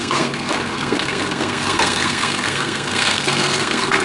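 Oil sizzling in a frying pan under a foil-wrapped whole chicken as it is turned over by hand, with aluminium foil crinkling and a few light crackles; the sizzle grows louder toward the end.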